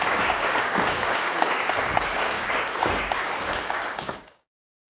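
Audience applauding, a dense patter of many hands clapping that fades and then cuts to silence about four and a half seconds in.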